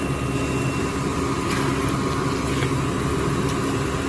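Steady mechanical hum with a few faint soft clicks.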